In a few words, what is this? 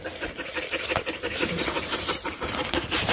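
dog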